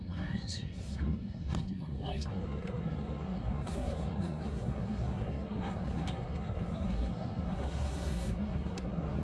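Steady low mechanical drone from a paper mill's machinery, holding the same pitch throughout, with scattered rustles and knocks of gear being handled in a backpack.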